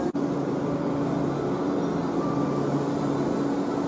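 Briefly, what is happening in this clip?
A stationary Japanese electric train sounds loudly while its ends are switched at the terminal: a steady mechanical hum with a strong air noise.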